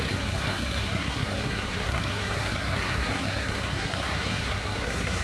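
Tractor engines running steadily, a low drone.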